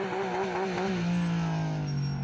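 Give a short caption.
Porsche 996 Carrera 4S's 3.6-litre flat-six revving hard and backing off again and again as the car accelerates and slows through an autocross course, with tire squeal at times.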